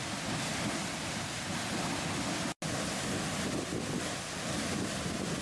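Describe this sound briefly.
Beehive Geyser erupting: the steady rushing hiss of its water-and-steam column jetting from the cone.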